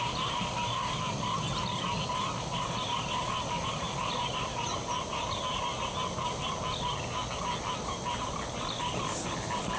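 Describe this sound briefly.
Steady outdoor chorus of calling animals.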